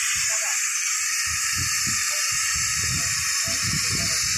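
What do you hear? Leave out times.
Steady loud hiss, with muffled voices and low knocks underneath.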